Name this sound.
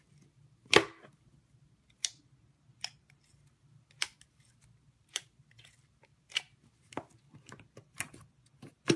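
slime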